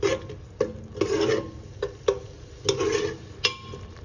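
A metal spoon stirring and scraping a thick onion-and-yogurt masala as it fries in a metal pot: irregular clinks and scrapes of spoon on metal over a soft sizzle.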